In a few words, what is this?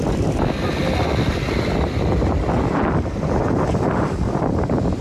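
vehicle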